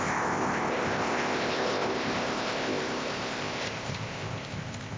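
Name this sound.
ocean surf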